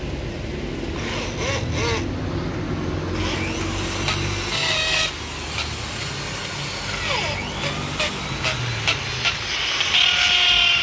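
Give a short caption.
Workshop machine hum running steadily, with three bouts of metal clinking and scraping on metal.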